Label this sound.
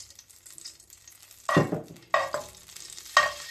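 spoon on pan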